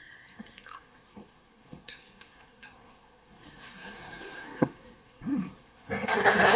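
House wine being poured into a glass: faint liquid trickles and small clicks of glass. About six seconds in, a studio audience starts laughing loudly.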